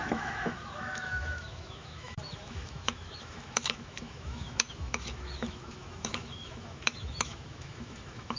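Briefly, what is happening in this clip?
Chickens clucking and peeping in short repeated calls, with scattered sharp clicks and taps of a knife on a wooden chopping block and of a metal spoon against a ceramic bowl.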